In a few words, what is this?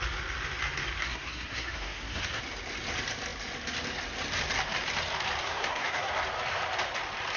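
toy train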